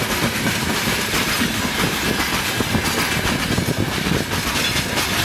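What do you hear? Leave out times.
An electric freight locomotive.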